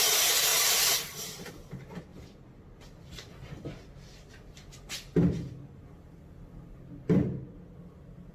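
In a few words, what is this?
steam wand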